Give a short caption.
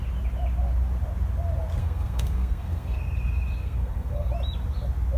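Birds calling.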